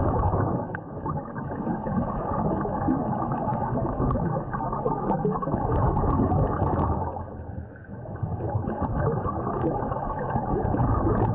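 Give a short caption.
Muffled underwater sound through a camera's waterproof housing.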